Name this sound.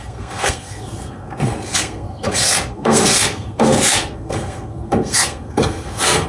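filler spreader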